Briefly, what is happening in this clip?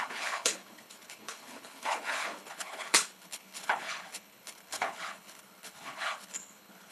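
Kitchen handling sounds: a string of short rubbing and scraping strokes on wood and dishes, broken by a few sharp clicks.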